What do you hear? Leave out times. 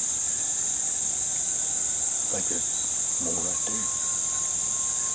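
Steady, high-pitched chorus of insects, with a group of coyotes howling faintly far off in the woods beneath it.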